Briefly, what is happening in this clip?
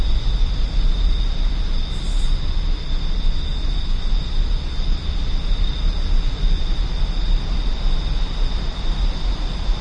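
Wind blowing in low, uneven gusts, with crickets trilling steadily in two high tones.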